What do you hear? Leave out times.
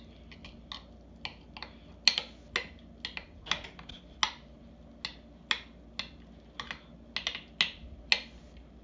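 Metal spoon clicking and scraping against a white CorningWare baking dish as meatloaf mixture is smoothed level.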